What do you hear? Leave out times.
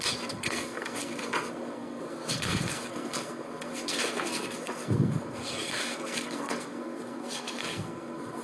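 Paper pages of a booklet turned one after another by hand: crisp rustling and small clicks.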